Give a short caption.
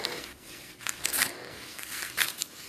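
A palm rubbing flour into the surface of a shaped sourdough loaf: a soft, continuous rubbing, with frequent sharp crinkles from the parchment paper under the dough.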